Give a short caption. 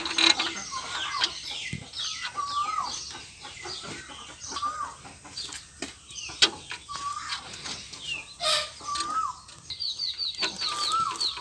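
Birds calling.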